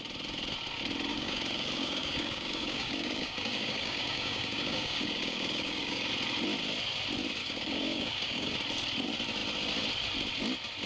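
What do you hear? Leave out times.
Enduro dirt bike engine running at low to middling revs, the throttle opening and closing as the bike picks its way along a rocky streambed, with frequent knocks from stones and the bike jolting over them.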